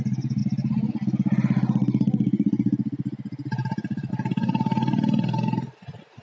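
A motorcycle engine running close by, with a fast, steady pulsing, until it drops away about six seconds in.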